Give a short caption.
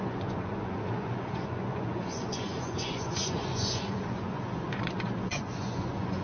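Steady road and engine noise heard inside the cabin of a moving car.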